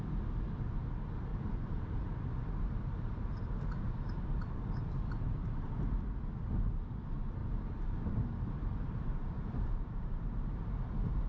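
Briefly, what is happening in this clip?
Kia Rio's 1.2-litre four-cylinder petrol engine and tyre and road noise heard inside the cabin while driving at steady speed.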